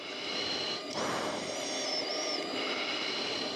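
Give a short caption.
Steady rushing jet engine and airflow noise inside a jet aircraft, heard over the radio intercom.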